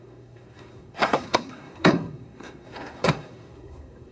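Drawers of a metal tool chest being pulled open and pushed shut, with several sharp clacks and the rattle of tools and tubes inside them.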